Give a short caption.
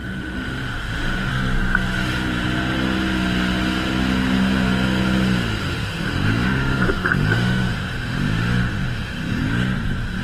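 Can-Am Maverick Sport XMR side-by-side's V-twin engine working in deep mud and water: a steady engine note.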